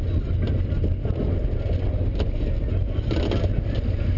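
A minibus taxi in motion, heard from inside the cabin: a steady low rumble of engine and road, with a few sharp rattles of the body about halfway through.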